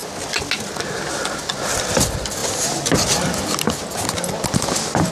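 Husky's claws tapping on wooden deck boards as it walks, a string of short, sharp, irregular taps.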